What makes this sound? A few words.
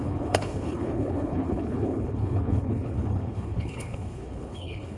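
rifle drill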